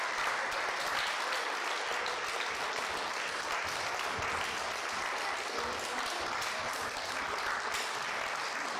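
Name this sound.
applause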